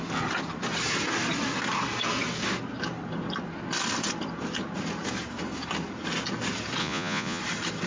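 Chewing crispy thin-crust pepperoni pizza, with irregular sharp crunches and clicks scattered throughout.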